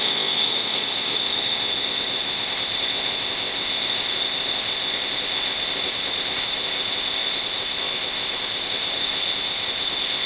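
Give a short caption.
Band saw running with its blade cutting a small block of hardwood fed by hand: a steady, high-pitched hiss.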